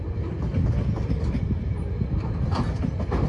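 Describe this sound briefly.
Loaded log wagons of a freight train rolling past, their wheels clacking over the rail joints above a steady rumble.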